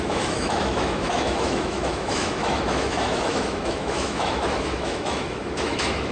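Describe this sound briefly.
New York City subway train moving through the IRT 7th Avenue line station.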